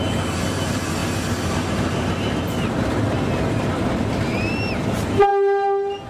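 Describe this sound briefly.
GE U15C diesel-electric locomotive's 12-cylinder engine running under way, heard from the cab.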